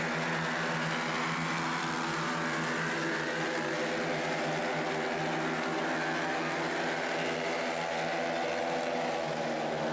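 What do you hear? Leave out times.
A pack of midget race cars lapping a dirt oval: several engines run together at steady high revs, their pitches rising and falling as cars pass and work through the turns.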